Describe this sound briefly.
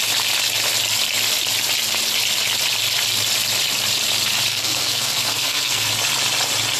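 Whole pieces of seasoned mullet frying in hot oil in a pot: a steady crackling sizzle, with a low steady hum underneath.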